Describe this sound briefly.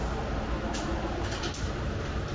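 Steady hiss of compressed air from a pneumatic spray or blow tool, over a low hum.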